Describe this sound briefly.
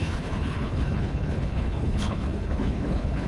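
CSX freight train rolling past: a steady low rumble of the cars with occasional wheel clicks over the rail joints.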